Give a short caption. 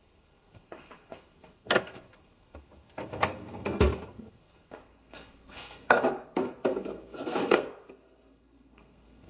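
Glass bottles being set down and shifted in a clear plastic refrigerator drawer.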